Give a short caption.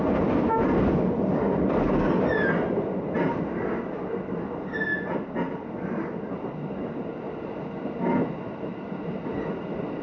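Cabin of a Shinetsu Line electric commuter train running at speed: a steady rumble with irregular clicks from the wheels over rail joints.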